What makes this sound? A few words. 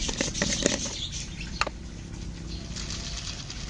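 food jar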